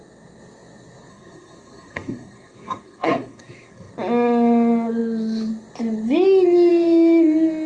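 A child hums two long held notes, the second sliding up to a higher pitch, after a sharp knock about two and a half seconds in, like a wooden chess piece set down on the board.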